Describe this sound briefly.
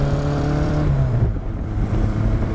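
Austin-Healey Sprite's modified 1275 four-cylinder engine with a downdraft Weber, accelerating hard.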